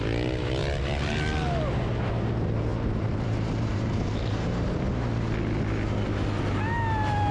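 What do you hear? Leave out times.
Several motorcycle engines running together.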